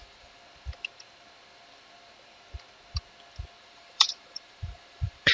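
Soft, sparse clicks of computer keyboard keys, about ten scattered over a few seconds, with one sharper click a little after four seconds. A faint steady hum sits underneath.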